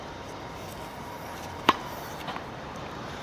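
A tennis racket strikes a ball once on a serve, a single sharp crack about one and a half seconds in, over a steady low background hiss.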